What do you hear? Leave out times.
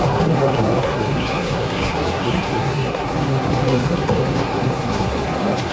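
Rain and a long, rolling rumble of thunder, muffled through a hotel window.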